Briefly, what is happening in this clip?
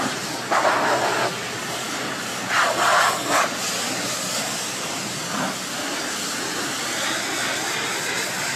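Pressure washer spraying a jet of water against glass and wall panels to blast off paint: a steady, loud hiss.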